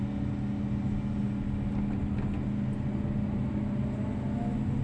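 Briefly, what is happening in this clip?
Kobelco SK250-8 excavator's diesel engine running at a steady pitch, heard from the operator's cab while the arm and bucket dig. A fainter, higher tone rises and falls now and then over the engine.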